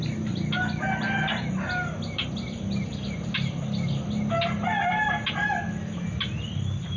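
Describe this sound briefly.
White-breasted waterhen calling.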